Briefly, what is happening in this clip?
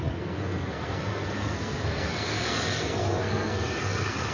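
City tram passing on street rails.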